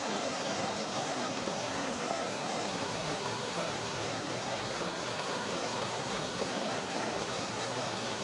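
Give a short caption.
Waterfall pouring over a rock ledge into a river pool: a loud, steady rush of falling water.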